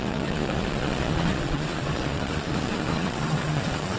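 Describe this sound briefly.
Heritage train sounding a short chord blast of its horn.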